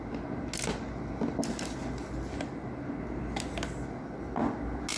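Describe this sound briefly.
Handling noise: scattered light clicks and knocks as a plastic bottle and a screwdriver are moved about beside an opened laptop.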